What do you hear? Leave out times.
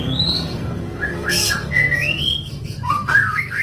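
Many small birds chirping busily in quick, overlapping short calls, over a low steady background hum.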